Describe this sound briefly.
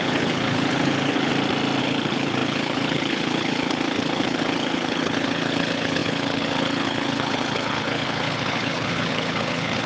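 Briggs & Stratton 250cc single-cylinder four-stroke engine of a Craftsman Snow Shredder snowblower running steadily after an engine and carburetor rebuild.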